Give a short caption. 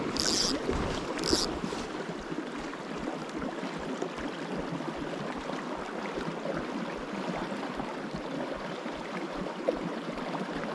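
River current rushing over rocks and riffles, a steady wash of water, with a few short, sharper sounds scattered through it.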